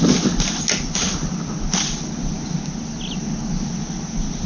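A spinning reel clicking as the rod is cast: one sharp click about a second in, then a couple of fainter clicks, over a quiet background.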